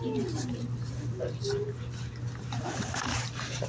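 Soft, short gliding vocal sounds near the start and again briefly mid-way, then one sharp click about three seconds in, over a steady low hum.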